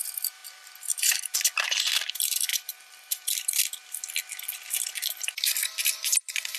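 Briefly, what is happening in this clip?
Rapid clicks and rattles of plastic covers and small parts being handled and snapped into place on an Elna Experience 550 sewing machine as it is reassembled, the audio sped up so the clicks come quick and thin.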